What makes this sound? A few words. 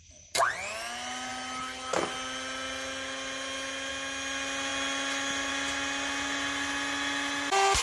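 hand mixer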